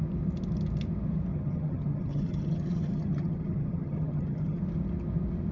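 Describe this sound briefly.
Airbus A320 cabin noise while taxiing: a steady low engine hum and rumble heard through the cabin by the wing, with a steady tone running through it.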